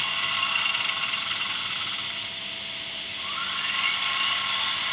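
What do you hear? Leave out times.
Roco H0 model steam locomotive's sound decoder playing steam-engine sounds through the model's small speaker.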